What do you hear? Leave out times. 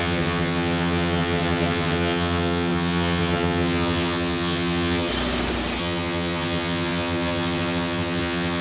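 Wood-Mizer LT15 portable bandsaw mill cutting through a log, its gas engine running under load beneath the steady hiss of the band blade in the wood.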